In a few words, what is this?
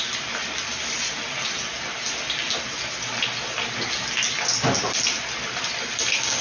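frying fish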